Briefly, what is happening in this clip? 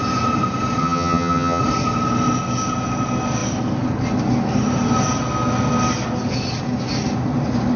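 DoAll vertical bandsaw cutting slots into a thick aluminum disc.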